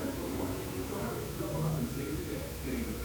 Washington Township, NJ, USA - 2 Jamie Drive
This is a recording of a busy night at a regular family household.
Sewell, NJ, USA